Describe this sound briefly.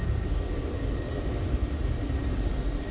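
North Wind car wash dryer's blowers running, a loud steady rush of air with a high whine from the fans, heard from inside the car.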